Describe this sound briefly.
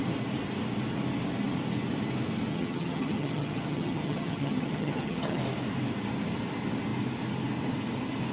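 MAXIA 220 kg brush-roller washing and peeling machine running, its nylon rollers turning a load of ginger roots under the water spray: a loud, steady machine hum with an even hiss over it.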